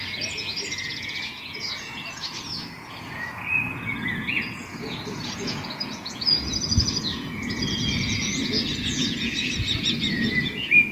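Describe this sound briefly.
Several songbirds chirping and trilling, their calls overlapping, over a faint low rumble of outdoor background noise. A few brief soft knocks are also heard.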